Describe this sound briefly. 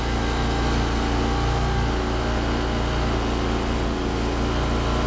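Briggs & Stratton 8 kW tri-fuel generator's engine running on gasoline.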